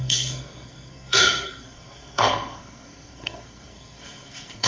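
Metal cutlery clinking: a table knife scraping margarine off a metal spoon at the rim of a saucepan, heard as a handful of short, sharp clicks about a second apart, the loudest a little over a second in.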